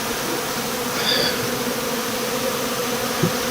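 Honeybees humming steadily around an open hive full of bees, with one light knock about three seconds in.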